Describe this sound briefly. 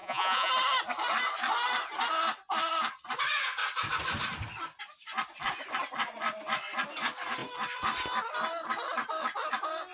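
A flock of chickens clucking and calling, many short calls overlapping continuously.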